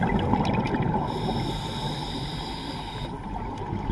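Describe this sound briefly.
Underwater sound recorded by a scuba diver's camera: a steady gurgling, crackling wash of water and bubbles.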